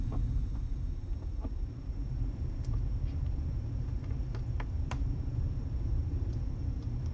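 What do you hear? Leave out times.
Steady low rumble of background noise with a thin high whine and a few soft ticks.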